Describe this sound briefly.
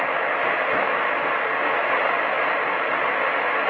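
Medium-wave AM radio receiver giving out steady static hiss with no programme on the channel, broken by a few faint crackles.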